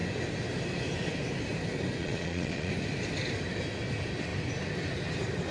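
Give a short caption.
Freight train of steel hopper cars rolling past close by: a steady rumble and clatter of wheels on rail.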